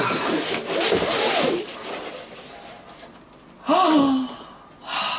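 Cardboard box rustling and scraping as a large framed print is pulled out of it. About four seconds in comes a woman's loud gasp of delight, a voiced 'ooh' falling in pitch, then a breathy sigh.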